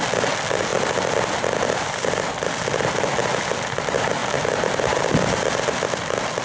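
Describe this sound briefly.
Ground and rooftop fireworks going off in a continuous dense crackle and popping.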